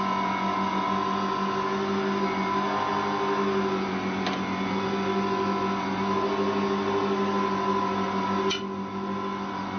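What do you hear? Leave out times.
Ankarsrum 6230 stand mixer running steadily while kneading bread dough: its motor turns the bowl against the roller with a steady hum and a few held tones.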